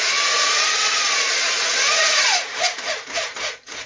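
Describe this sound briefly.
Corded electric drill driving a self-drilling truss screw through a plexiglass sheet into a crib rail.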